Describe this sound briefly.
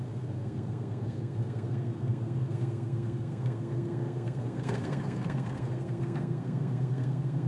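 Steady low rumble of a car rolling down a road, heard from inside the cabin.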